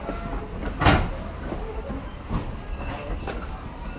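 Railway train rolling slowly with a steady low rumble and light clicks from the wheels, with one short, loud burst of noise about a second in.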